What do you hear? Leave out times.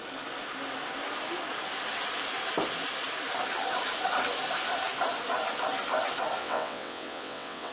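Chopped onion frying in a pan.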